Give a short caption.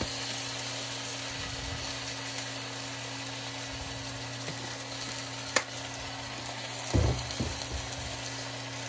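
Chicken breast slices and sliced onion sizzling steadily in a frying pan, over a steady low hum.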